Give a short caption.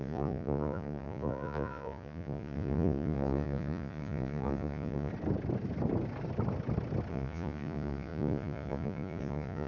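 A car moving slowly over a rough dirt track, heard from inside the cabin, with wind buffeting the microphone in irregular gusts.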